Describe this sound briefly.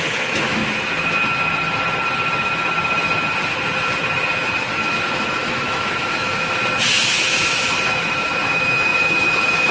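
Thyssenkrupp KB 1750 batch sugar centrifugal machine running: a loud, steady mechanical noise with a high, constant whine. Several short bursts of hiss come and go over it.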